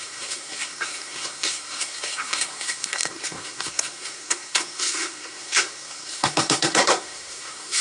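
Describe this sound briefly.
Corn tortillas cooking on a comal over a gas burner: a faint steady sizzle with scattered taps and clicks as the tortillas are handled, laid down and turned by hand. A quick flurry of taps comes a little past the three-quarter mark.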